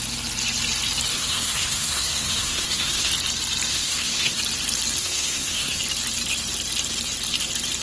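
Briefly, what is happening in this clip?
Hot oil sizzling steadily in a frying pan around a bread roll dipped in red guajillo chile sauce as it fries.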